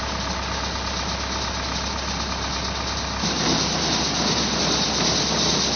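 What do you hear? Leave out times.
Tractor engine running steadily, driving a grinder-mixer's unloading auger, with a steady hiss of seed pouring from the auger spout into a grain drill's seed box.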